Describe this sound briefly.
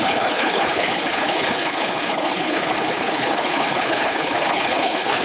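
Milling machine running.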